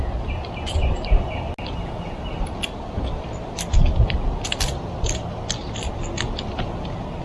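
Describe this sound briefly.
Scattered sharp clicks and light knocks as a bass is unhooked by hand in a kayak, over a low rumble of handling noise.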